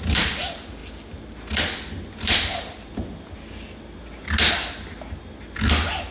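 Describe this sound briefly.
Kitchen knife chopping peeled raw potatoes into chunks on a wooden board: about a dozen sharp chops at an uneven pace.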